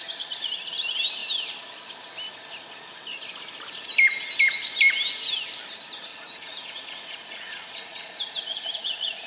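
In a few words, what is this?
songbird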